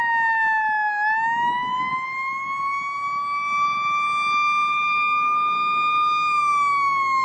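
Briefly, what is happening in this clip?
Fire engine's siren wailing, its pitch rising and falling slowly.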